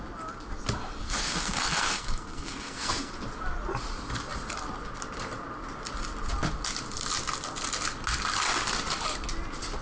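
Foil wrapper of a trading-card pack crinkling and tearing as the pack is opened, in short bursts, with the light rustle of cards being handled.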